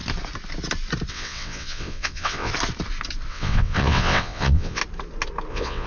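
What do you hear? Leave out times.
Things being handled and set down: a run of clicks, clinks and rattles.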